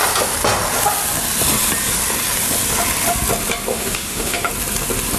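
Onions sizzling as they fry in butter in an enamelled cast-iron pot, with a wooden spoon stirring them and scraping the bottom of the pot in short clicks and scrapes over a steady hiss.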